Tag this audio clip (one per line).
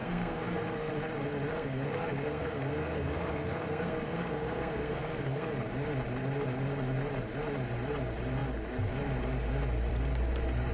recorder
Foley
technology
eject
player
recording